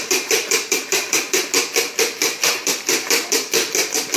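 Wire whisk beating eggs in a stainless steel mixing bowl, clicking against the metal in a fast, steady rhythm of about six or seven strokes a second.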